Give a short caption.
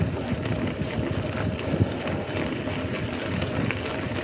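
Steady wind noise on the microphone, with the rolling of a mountain bike being ridden.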